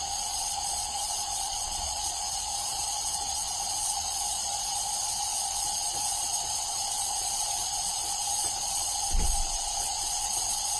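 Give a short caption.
Steady rushing hiss of compressed air flowing through a differential-pressure control test rig.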